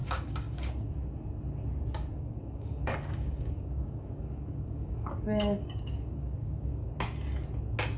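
Plates, a ceramic bowl and a metal spoon clinking and scraping as sautéed mushrooms are spooned out of the bowl onto a plate: scattered clinks and knocks, the sharpest near the end, over a steady low hum.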